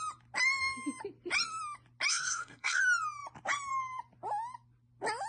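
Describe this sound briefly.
Puppy howling.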